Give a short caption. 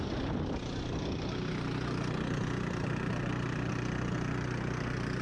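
Small engine of a street-cart sugar cane press running steadily with an even hum while stalks of cane are fed through its rollers.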